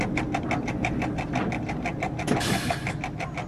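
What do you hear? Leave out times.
Diesel railcar engine running with a fast, even rhythmic pulse, heard from inside the driver's cab as the train rolls along.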